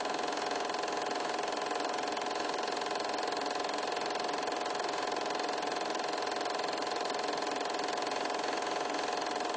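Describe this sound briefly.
Film projector running steadily, its motor and film mechanism giving a constant whirr.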